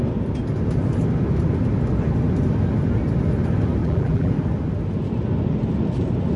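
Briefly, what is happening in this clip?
Steady, low rushing drone of a Boeing 777-300 airliner's cabin in cruise: airflow noise and the two Pratt & Whitney PW4098 engines, heard from inside the cabin.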